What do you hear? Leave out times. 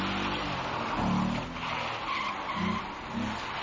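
Drift car engine revving up and down again and again, with tyres squealing and skidding through the slides.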